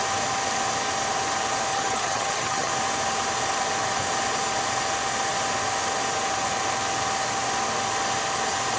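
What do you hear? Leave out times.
Steady machine whir and hiss with one constant high tone, unchanging throughout: the running noise of a film projector's motor and fan as the silent 8mm film is played back.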